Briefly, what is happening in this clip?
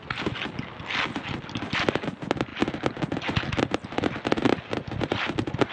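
Aerial fireworks display: a dense, rapid string of bangs, pops and crackles from bursting shells and ground-fired effects, with no pause.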